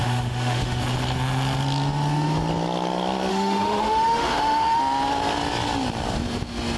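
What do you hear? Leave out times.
Kawasaki ZX-10R's inline-four engine heard from on board with wind noise over the microphone.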